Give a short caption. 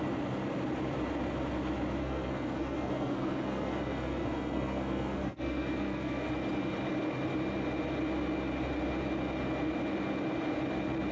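Boeing 757-200 jet engine heard from inside the cabin over the wing during the climb after takeoff: a steady drone with humming tones, which shifts abruptly in level and tone a few times.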